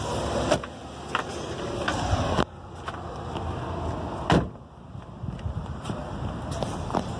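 Knocks and clunks from handling a car's folded-down rear seat and open cargo area: a few scattered sharp knocks, the loudest a little after halfway.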